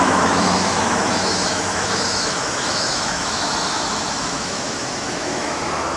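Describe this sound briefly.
A motor vehicle passes on the road.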